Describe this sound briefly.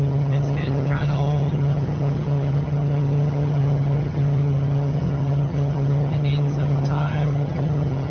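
John Deere 5830 self-propelled forage harvester running steadily under load while chopping corn for silage, heard from inside its cab as a loud, even drone.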